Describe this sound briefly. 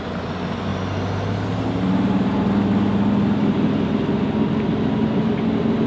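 Volvo Penta D3-190 five-cylinder diesel stern-drive engine of a small cruising boat running on the water.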